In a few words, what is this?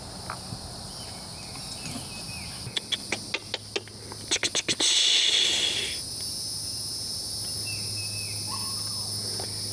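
dog chain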